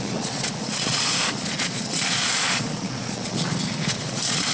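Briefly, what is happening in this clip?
Hands crushing dry clumps of black sand, with gritty crunching and the hiss of loose sand pouring through the fingers in repeated bursts.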